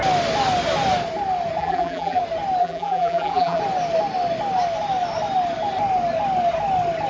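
An emergency vehicle siren sounding a rapid repeating falling tone, nearly three sweeps a second, with a burst of street hiss near the start.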